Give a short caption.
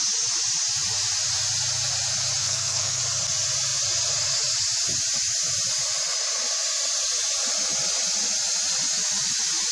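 Hypertherm-powered CNC air plasma torch cutting steel plate: a loud, steady high-pitched hiss.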